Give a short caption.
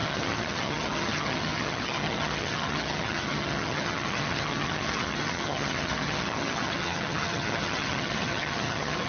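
Water from a stone-tiled indoor wall fountain pouring down the walls and splashing steadily into a shallow tiled pool, a continuous rain-like rush.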